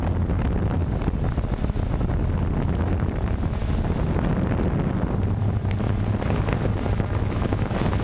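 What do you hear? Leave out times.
DJI Phantom quadcopter's motors and propellers whirring steadily, heard from the GoPro mounted beneath it, with a low hum that drifts a little in pitch as it flies.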